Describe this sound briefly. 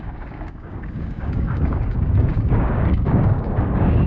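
Downhill mountain bike ridden fast over steps and rough dirt, heard from a helmet camera: heavy wind on the microphone mixed with the rattle and knocks of the bike over the ground.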